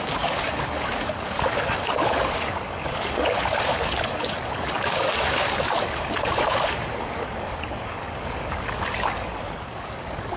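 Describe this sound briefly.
Shallow river running over stones, a steady rushing.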